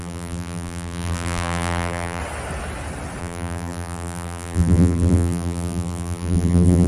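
Heavy rain pouring down in a storm, a steady rushing hiss that swells a second or two in, with deep rumbles twice in the second half.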